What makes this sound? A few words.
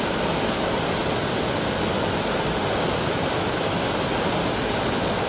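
floodwater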